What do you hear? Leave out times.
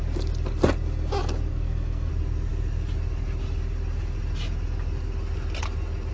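A steady low machine hum, like an idling vehicle engine, runs throughout, with scattered light clicks and taps as boxes and packaged tools are handled.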